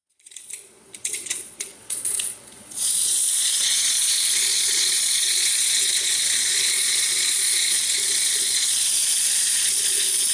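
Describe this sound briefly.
Clockwork motor of a vintage Marx toy car, freshly oiled with watch oil, clicking as it is handled and wound.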